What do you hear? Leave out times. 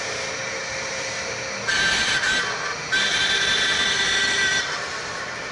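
Machine shop noise: machinery running steadily.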